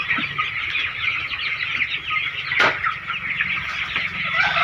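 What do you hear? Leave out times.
A large flock of seven-week-old chicks cheeping and peeping all at once, a dense unbroken chorus of high calls.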